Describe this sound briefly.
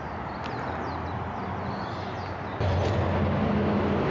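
Cats biting fresh cat grass.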